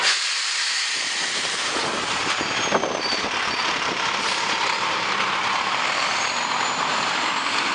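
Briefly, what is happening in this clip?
Mack LEU refuse truck running close by: a steady diesel engine noise with a few short sharp clicks and hisses, typical of air brakes on a stop-and-go collection truck.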